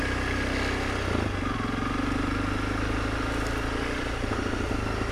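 Honda CRF300 Rally's single-cylinder engine running steadily under way on a dirt track, with a brief dip about a second in.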